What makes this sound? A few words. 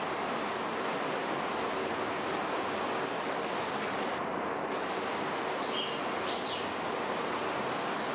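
ambient noise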